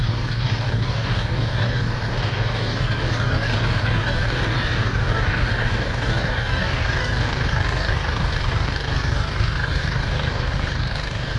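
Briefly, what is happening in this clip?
Diesel engines of a Kubota tractor and a six-wheel dump truck running steadily while the tractor tows the truck, which is stuck in mud.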